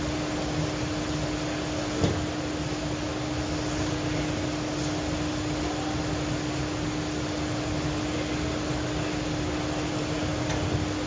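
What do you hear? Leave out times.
40-horsepower DC motor running steadily on its test run after repair: a constant hum with one fixed tone over an even rush of noise.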